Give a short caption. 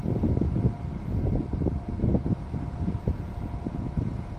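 Wind buffeting the phone's microphone in irregular gusts, with a faint steady hum underneath.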